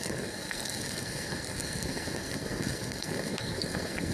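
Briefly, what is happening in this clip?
Wood fire burning in a homemade rocket stove with a hamburger patty sizzling on its grate.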